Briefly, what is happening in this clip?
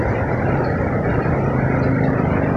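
Steady rushing of water from a natural waterfall and stream, an even noise without breaks.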